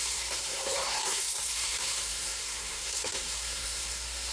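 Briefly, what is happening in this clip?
A low steady hum.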